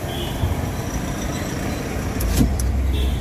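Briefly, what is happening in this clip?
Steady low rumble of a Hyundai i20 moving in city traffic, heard from inside the cabin.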